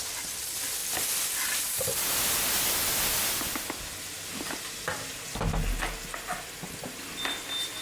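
Food sizzling and frying in hot oil, a steady hiss with scattered small pops and clicks. The hiss swells louder about two seconds in and eases off again, and there is a low thud about five seconds in.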